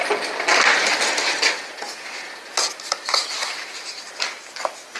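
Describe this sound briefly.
Chicken-wire mesh on a wooden frame being handled.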